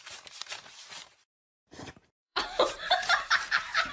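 A person laughing, a quick run of loud 'ha' pulses that starts about two and a half seconds in after a short pause.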